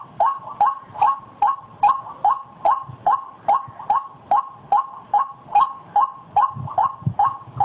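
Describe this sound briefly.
White-breasted waterhen calling.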